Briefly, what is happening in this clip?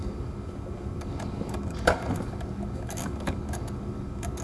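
Small metallic clicks and taps as a battery terminal clamp and a wire's ring terminal are handled and fitted onto the positive battery post.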